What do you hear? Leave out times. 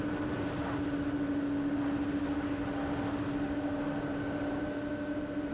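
Airbus A350-900's Rolls-Royce Trent XWB turbofans at takeoff thrust.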